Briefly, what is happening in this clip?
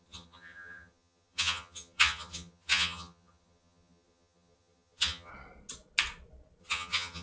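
Typing on a computer keyboard: separate keystrokes in short runs, broken by two brief pauses.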